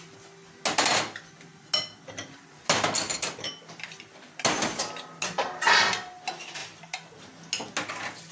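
Metal spoon stirring a chunky tuna, green-olive and grated-carrot filling in a ceramic bowl: irregular scrapes and clinks of the spoon against the bowl, several seconds apart.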